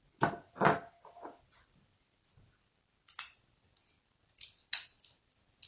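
Plastic Lego bricks being handled and snapped together: two duller knocks about half a second in, then five sharp clicks over the last few seconds.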